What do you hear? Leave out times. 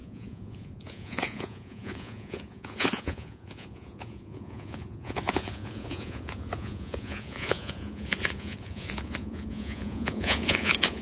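A cardboard box being opened by hand: the seal sticker and tape peeled and torn.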